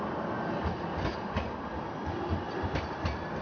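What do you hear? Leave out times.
Siemens Avento tram-train passing close by on a curve. It grows louder as it comes near, with high steady wheel-squeal tones.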